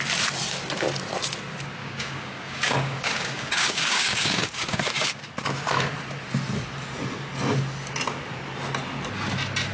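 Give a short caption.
Hands unpacking a cardboard box and assembling a small white particleboard shelf with a hand screwdriver: scattered clicks, taps and knocks of cardboard, panels and tool. A steady low hum runs underneath.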